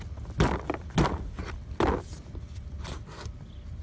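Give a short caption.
The plastic and metal housing of a Detroit DD15 crankcase breather clicking and knocking as it is handled and turned over.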